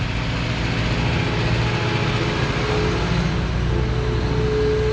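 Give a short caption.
Liebherr R926 crawler excavator working steadily, its engine and hydraulics running with whines that shift in pitch as the boom and bucket move.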